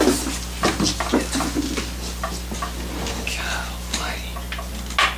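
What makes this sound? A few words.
scissors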